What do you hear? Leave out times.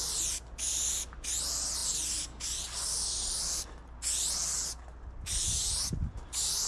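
Aerosol spray paint can hissing as paint is sprayed onto the side of a train carriage.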